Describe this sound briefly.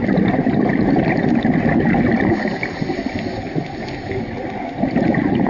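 Scuba diver's regulator exhaling, heard underwater.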